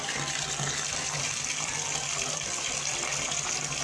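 Water pouring from a bathtub tap into a partly filled tub, a steady gushing with a low hum underneath.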